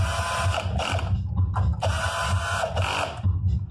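Cordless drill-driver set to its lowest torque setting, driving screws in short runs, its clutch ratcheting as each screw seats. It pauses briefly about halfway and stops near the end before starting again.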